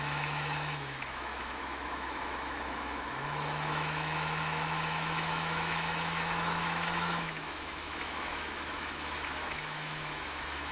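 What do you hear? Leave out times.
Toyota Altezza's 1G-FE straight-six through an Apexi aftermarket exhaust, heard from the rear bumper.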